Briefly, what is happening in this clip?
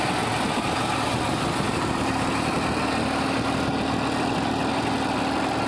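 A motorcycle engine running steadily.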